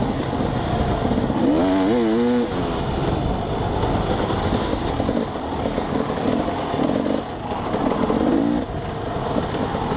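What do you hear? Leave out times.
Dirt bike engine being ridden hard on a trail, the pitch climbing and dropping again and again as the throttle is opened and closed and the gears change.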